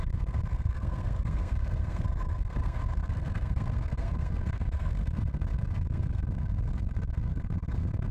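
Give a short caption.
Canadian Pacific GE diesel freight locomotive running at speed, heard while pacing it from a moving vehicle alongside: a loud, steady low rumble of wind and road noise under an even, humming drone of several tones.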